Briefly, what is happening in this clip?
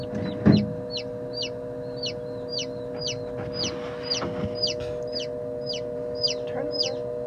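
Newly hatched Lavender Ameraucana chick peeping.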